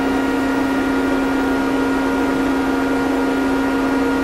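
Steady electrical hum: a low, even drone with a few fainter higher tones over it.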